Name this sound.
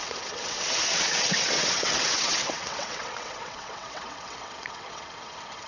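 water splash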